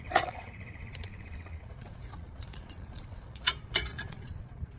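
Aluminium camp cookware clinking as it is handled and set down: a light clink about half a second in, then two sharp metallic clicks close together near four seconds, over a low steady rumble.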